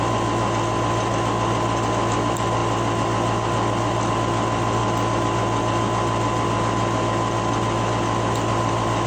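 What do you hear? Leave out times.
Steady mechanical hum of a running appliance with a constant high whine over it, unchanging throughout.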